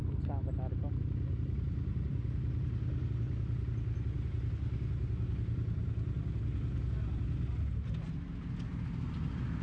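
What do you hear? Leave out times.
Motorcycle engine heard from the rider's position.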